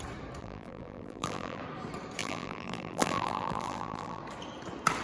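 Badminton rally: rackets striking the shuttlecock, three sharp hits a little under two seconds apart with lighter taps between, each echoing in a large gym hall.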